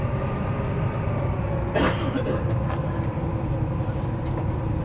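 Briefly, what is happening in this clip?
Inside a moving electric commuter train.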